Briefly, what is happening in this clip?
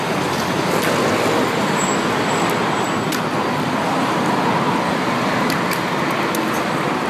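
Steady background city traffic noise, with a few sharp clacks scattered through it: the Evzones guards' hobnailed shoes striking the stone paving as they march.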